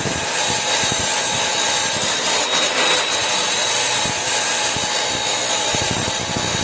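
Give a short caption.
Tractor engine running loudly, with a high whine over the engine noise.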